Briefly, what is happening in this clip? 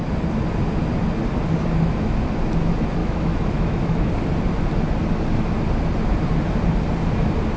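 Steady rush of airflow and engine noise inside an Airbus A380 cockpit on final approach, with the landing gear down and flaps at full.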